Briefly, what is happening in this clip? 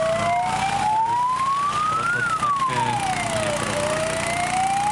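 Fire engine siren wailing.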